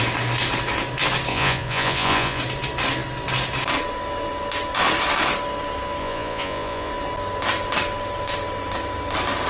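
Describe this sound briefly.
Electric arc welding on steel.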